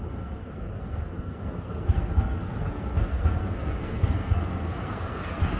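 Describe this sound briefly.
A Zurich city tram passing close on street track: steel wheels rolling and knocking on the rails, with a steady whine.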